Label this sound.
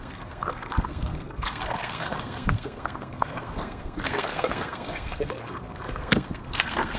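packraft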